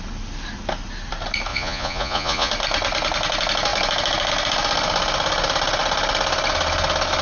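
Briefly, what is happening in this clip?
Mamod TE1A toy steam traction engine's single oscillating cylinder running fast, with a steady rapid chuff and hiss of exhaust steam.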